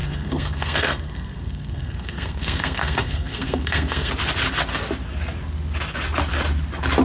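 Crinkling and crackling as a flaky-crusted chicken patty is pulled apart and cut with a knife on its foil-lined paper wrapper: a run of irregular small crackles and clicks, with a few sharper ones near the end.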